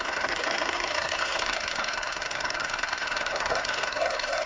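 Small 3D-printed four-solenoid electric piston engine in a model boat running, switched on abruptly: a fast, steady mechanical clatter of the solenoid plungers being pulled in and out.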